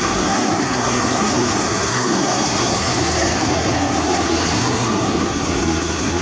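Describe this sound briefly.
CAT 320D2 hydraulic excavator's diesel engine running steadily under load as the machine digs and swings.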